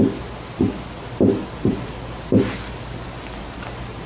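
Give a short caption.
Heated nakhwa iron dabbing and stroking on hanji paper: about eight soft, dull taps at an uneven pace.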